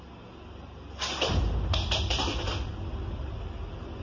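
A burst of clattering and scuffling in a kitchen, several knocks over about a second and a half beginning about a second in, with a low rumble under it.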